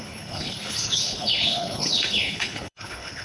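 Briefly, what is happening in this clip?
Wild birds chirping and calling with short repeated notes over a steady high insect drone, in tropical woodland by a billabong.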